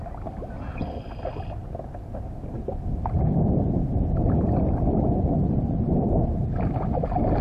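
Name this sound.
water splashing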